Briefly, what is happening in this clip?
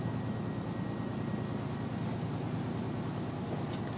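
Boat engine running steadily under way, with a constant rush of wind and water.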